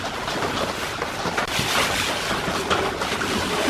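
Hands rubbing and pressing adhesive wood-grain vinyl film onto a wooden speaker cabinet: a dry swishing and rustling, with a short sharper knock near the end.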